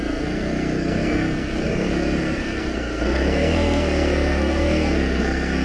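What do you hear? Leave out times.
Honda CRF250 Rally's single-cylinder engine running under load as the motorcycle climbs a soft sand track.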